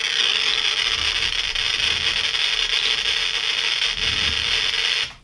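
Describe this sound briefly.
Homemade Geiger counter's small loudspeaker clicking so fast that the clicks run together into a dense crackle.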